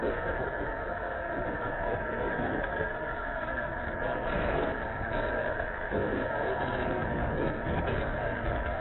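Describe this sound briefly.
Wind and road noise from riding a bicycle, picked up by a bike-mounted camera, with a steady whine of several tones underneath.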